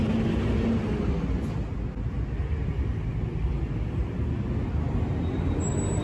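A city bus's engine running close by at a bus stop, with street traffic around it: a steady low rumble and noise.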